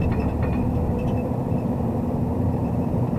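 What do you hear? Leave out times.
Diesel engine of a MAZ Zubr truck crane running steadily on the road, a constant drone mixed with road noise, with a few light clicks or rattles now and then.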